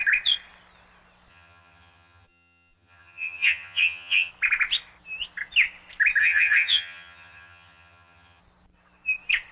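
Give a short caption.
Recorded birdsong looped as a backing track.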